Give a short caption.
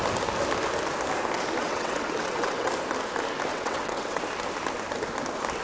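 Audience applauding.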